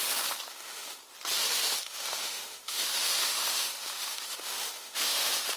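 Footsteps crunching through deep dry fallen leaves, about four loud rustling steps with softer shuffling of leaves between them.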